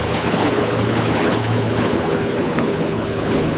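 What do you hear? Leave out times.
Outboard motors on center-console boats running fast, with the hiss and splash of spray off the hulls.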